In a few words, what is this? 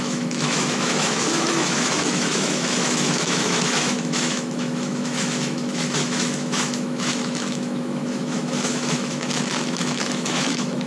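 plastic bag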